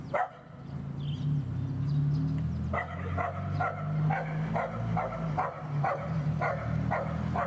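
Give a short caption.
A dog barking in bouts.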